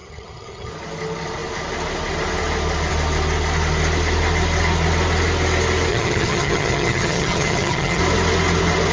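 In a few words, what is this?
railbus engine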